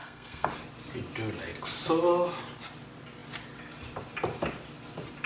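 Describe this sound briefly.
Wooden rolling pin working chapati dough on a wooden cutting board: scattered light knocks and taps as the pin is rolled, lifted and set down, over a faint steady hum.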